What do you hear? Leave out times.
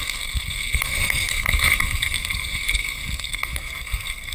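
Mountain bike descending a rough, wet forest trail: rapid irregular knocks and rattles of the bike and its handlebar-mounted camera over roots and bumps, over a steady rush of tyre and wind noise.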